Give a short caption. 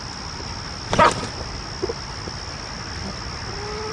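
Chickens calling.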